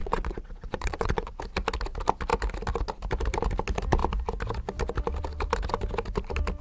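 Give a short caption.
Continuous fast typing on a NIZ Atom68 keyboard with electro-capacitive switches: a dense run of soft, muted keystrokes with a rounded 'kopo-kopo' character.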